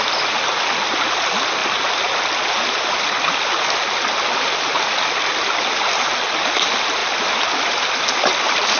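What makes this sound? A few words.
ambient noise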